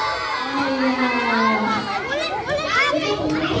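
A crowd of children's voices chattering and calling out over one another, from schoolchildren hurrying to form groups of four in a game. A single louder word, "yo", comes right at the end.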